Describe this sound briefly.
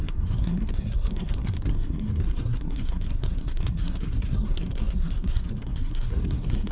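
A car driving: a steady low rumble of road and engine noise with many small clicks and rattles.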